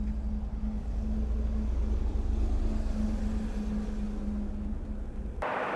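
Steady low rumble of road traffic with a constant hum. About a second before the end it cuts abruptly to a loud hiss of wind buffeting the microphone.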